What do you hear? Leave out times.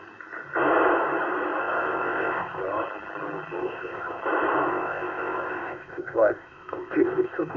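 Yaesu HF transceiver's speaker giving received 27 MHz CB-band audio on channel 1: thin, narrow-band hiss and static that cuts out and comes back several times, with faint, broken voices of distant stations coming through the noise.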